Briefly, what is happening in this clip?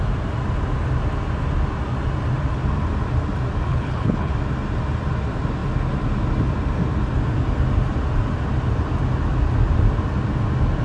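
Steady low rumble of road and engine noise heard inside a moving car's cabin.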